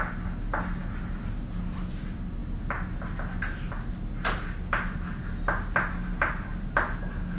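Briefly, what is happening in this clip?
Chalk writing on a blackboard: a string of about a dozen short, sharp taps and brief scratches as strokes and labels are put down, over a steady low hum.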